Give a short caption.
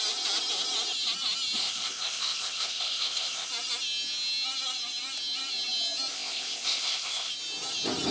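Electric pet hair clipper buzzing steadily as it shaves through a cat's long, matted fur, its pitch wavering slightly as the blades work through the coat.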